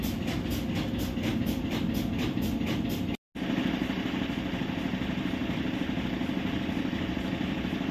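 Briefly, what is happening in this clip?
Hitachi EX5500-5 mining excavator's diesel engines running steadily with a deep drone.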